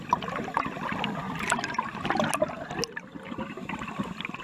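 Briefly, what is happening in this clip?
Scuba regulator breathing heard underwater.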